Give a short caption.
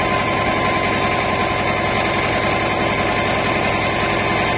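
A vehicle engine running steadily with a constant hum.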